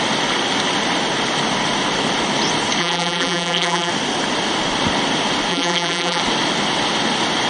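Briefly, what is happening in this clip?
Rocky mountain river rushing over boulders and riffles.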